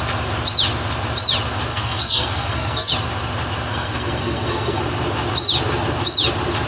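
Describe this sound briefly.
A songbird singing three phrases, each a run of three or four quick falling whistles with short high notes between them, over a low steady hum.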